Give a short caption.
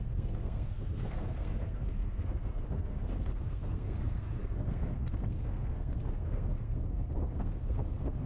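Wind buffeting the camera microphone of a mountain bike moving at speed, a heavy steady rumble, with tyres crunching over loose gravel and dirt and short rattles from the bike on the rough trail.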